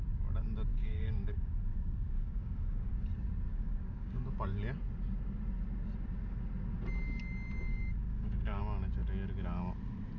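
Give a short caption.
Car driving on a rough unpaved road, heard from inside the cabin: a steady low rumble of engine and tyres.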